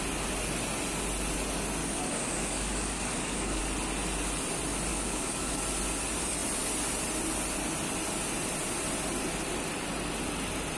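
A steady mechanical hum with hiss that does not change.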